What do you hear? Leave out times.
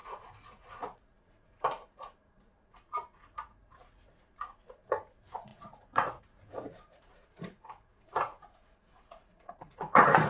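Irregular metallic clinks, scrapes and knocks as rusty coiled-wire heating elements are worked loose and lifted out of an antique electric heater's sheet-metal tray.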